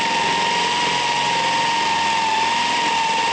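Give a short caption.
Bosch electric drill motor whining at high speed as the bit bores into wood, its pitch wavering and slowly sagging under the load.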